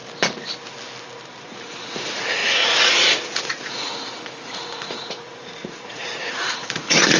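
Rotary cutter rolling through layered cotton fabric along an acrylic ruler on a cutting mat, one raspy cutting stroke of about a second. A sharp tap comes about half a second in, and a few loud knocks near the end as the ruler is lifted away.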